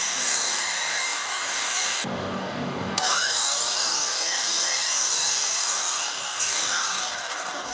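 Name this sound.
miter saw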